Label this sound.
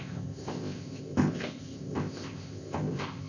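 treadmill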